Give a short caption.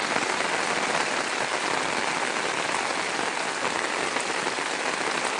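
Rain falling steadily on a muddy lane and puddles, an even hiss that does not let up.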